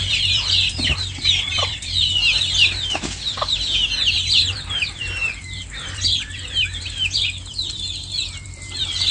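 Flock of young chickens peeping and chirping, many short high calls overlapping one another, over a steady low hum.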